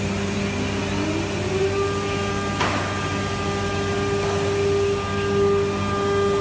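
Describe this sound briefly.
Holztek CNC door lock-and-hinge boring machine running: a steady hum and whine of its router spindle motors and dust extraction.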